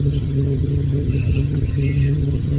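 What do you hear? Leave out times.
Steady low hum of room noise, with a few faint brief clicks.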